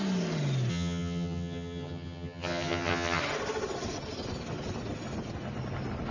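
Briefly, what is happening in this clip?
BMW M2's turbocharged straight-six running hard.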